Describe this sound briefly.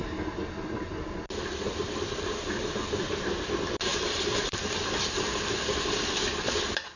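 Oil and minced garlic sizzling in a frying pan as a wooden spoon stirs them.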